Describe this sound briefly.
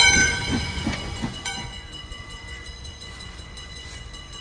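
Steam locomotive whistle blowing two long chime blasts.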